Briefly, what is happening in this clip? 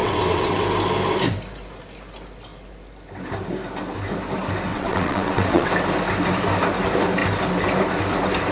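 Beko WMY 71483 LMB2 front-loading washing machine in its rinse phase: the drum tumbles the wet laundry with sloshing water.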